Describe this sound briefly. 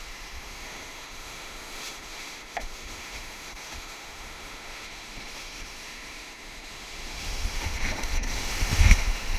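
Rushing whitewater heard from a kayak, with paddle strokes splashing in the current.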